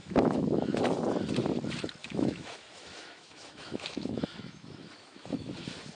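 Footsteps walking on a bare earth bank, with rustling and handling noise from the moving camera, loudest in the first two seconds and then lighter, scattered steps.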